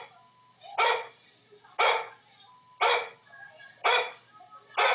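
A dog barking in an even rhythm, about once a second, six barks, played back from a video on a computer rather than by the dog in the room.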